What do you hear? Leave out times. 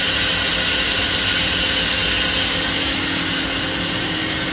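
Live milling tool in the turret of a DMG MORI NLX2000SY turning center spinning steadily at speed, around 1,500 rpm, with a steady whirring hum.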